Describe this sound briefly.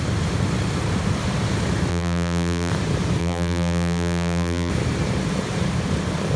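Radial piston engines of a four-engined B-24 Liberator bomber running as it taxis, a steady, continuous propeller drone.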